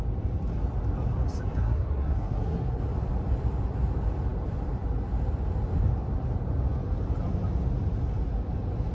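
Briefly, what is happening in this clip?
Road and engine noise heard inside the cabin of a car driving at expressway speed: a steady low rumble with a few faint clicks.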